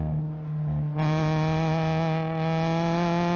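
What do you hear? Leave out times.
Subaru BRZ race car's 2.0-litre flat-four, with aftermarket header and cat-back exhaust, heard from inside the cabin at full throttle.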